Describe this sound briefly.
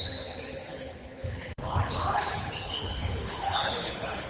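Basketball bouncing on a hardwood gym floor during play, with overlapping crowd voices and shouts, echoing in a large gymnasium.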